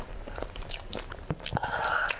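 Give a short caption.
Close-miked chewing and biting of a soft cheese-baked dish with a crumbly topping: many quick wet mouth clicks and light crunches.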